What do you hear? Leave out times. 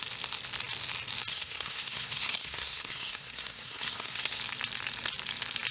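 Chunks of fatty meat frying in a small pan: a steady, dense sizzle full of fine crackles.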